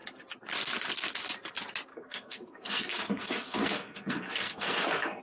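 Plastic packaging bags crinkled and rustled by hand in quick, irregular spurts as they are gathered up.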